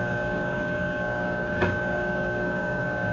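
Magnum Energy inverter, switched on and inverting, giving a steady electrical hum with a high tone running over it. One faint click about one and a half seconds in.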